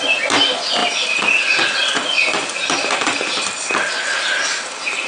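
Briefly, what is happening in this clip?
Batter being stirred by hand in a ceramic bowl: the utensil scrapes and clinks against the bowl.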